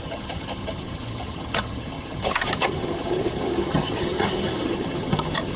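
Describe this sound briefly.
Crickets chirping in a steady, high-pitched chorus, with a few faint sharp clicks.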